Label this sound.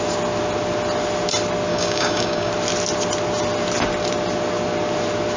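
paint pots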